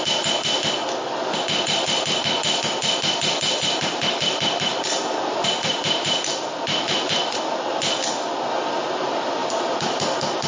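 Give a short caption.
Hand hammer striking red-hot steel on an anvil while forging a sword's crossguard.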